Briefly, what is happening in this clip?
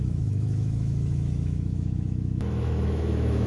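1971 VW Beetle's air-cooled flat-four engine running as the car drives, rising and falling in pitch several times as it revs and shifts. It is heard partly inside the cabin and partly from outside as the car passes.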